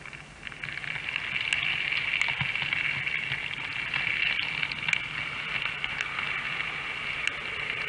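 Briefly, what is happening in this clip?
Model trains running on the track close to the microphone: a steady rattle of metal wheels on rail, peppered with sharp clicks, over a faint low motor hum.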